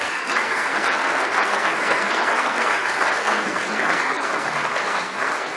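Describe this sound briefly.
A held electric-piano chord dies away.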